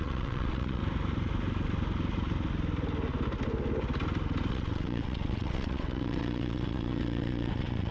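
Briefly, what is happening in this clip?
Dirt bike engine running under way on a gravel road, its revs rising and falling several times.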